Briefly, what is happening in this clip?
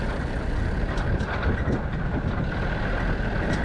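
Land Rover Defender TD5 90's five-cylinder turbodiesel running as it drives off-road.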